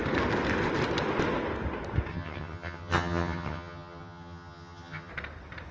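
Fireworks going off: a sudden start into dense crackling for about three seconds, one loud bang about three seconds in, then a few scattered cracks near the end.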